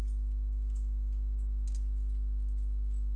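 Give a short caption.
Steady low electrical mains hum, with a few faint computer keyboard keystrokes as a command is typed.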